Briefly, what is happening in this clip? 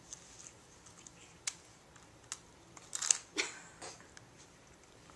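Tiny puppy playing and mouthing at a small plastic object and its leash: scattered light clicks and scuffs.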